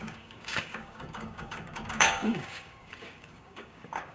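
Socket wrench turning the front hub axle nut on a newly fitted CV axle, with a run of quick metallic clicks and then a louder clank about two seconds in.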